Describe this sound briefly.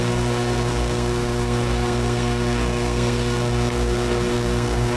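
Steady electrical mains hum, a low drone with a stack of overtones, carried through the recording's audio chain. A few faint ticks sound over it.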